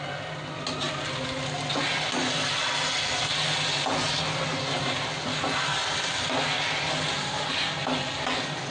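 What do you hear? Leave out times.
Diced potatoes and masala sizzling in a steel kadhai while a metal spatula stirs them, scraping and knocking against the pan now and then; they are being stirred to check whether the potatoes are cooked.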